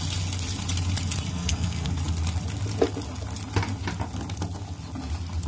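An egg frying in oil in a small pan, sizzling with scattered crackles and pops, over a low steady hum.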